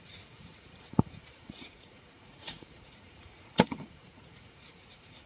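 A blue PVC pipe grid laid on bare soil and shifted by hand: two sharp plastic knocks, about a second in and near four seconds in, the second the loudest, with a short scrape between them.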